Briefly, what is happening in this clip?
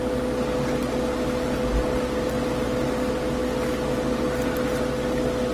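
Steady machine hum with a constant mid-pitched tone.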